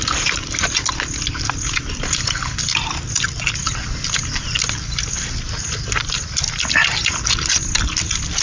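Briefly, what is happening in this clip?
Several people eating grilled chicken and rice with their hands: wet chewing, lip-smacking and sucking on bones, a steady run of short sharp clicks.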